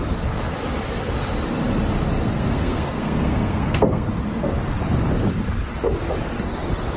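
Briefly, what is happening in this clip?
Century 1150R rotator wrecker on a Peterbilt 389 running at its control station, a steady diesel engine and hydraulic working noise as its outrigger beams are deployed.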